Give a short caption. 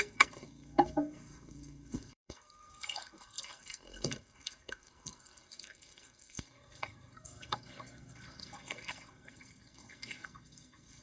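Sharp, hollow knocks of bamboo being struck while slats and a bamboo post are worked into a woven fence panel.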